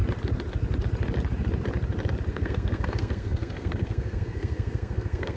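Motorcycle engine running with a steady, fast low pulsing while riding, with scattered small knocks and rattles from the bike jolting over a rough, uncemented road.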